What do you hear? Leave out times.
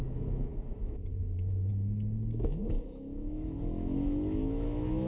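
BMW car engine accelerating hard through the gears, heard from inside the cabin. The pitch climbs with each rev and falls away at every upshift, in several pulls one after another.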